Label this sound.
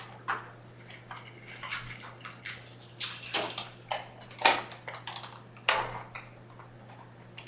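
room activity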